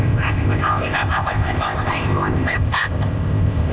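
A vehicle engine runs with a steady low rumble under the overlapping chatter of several people talking, heard from the open back of the moving vehicle.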